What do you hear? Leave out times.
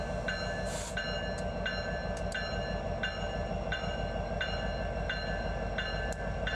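Freight train led by an EMD SD70ACe diesel locomotive passing close by, its engines and wheels rumbling steadily. Its air horn sounds two long blasts, a short one, and a final long one: the standard grade-crossing signal.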